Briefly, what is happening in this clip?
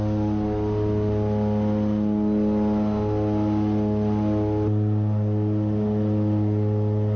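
Turboprop engines and propellers of a de Havilland Canada DHC-6 Twin Otter seaplane at climb power just after take-off from the water, heard inside the cabin.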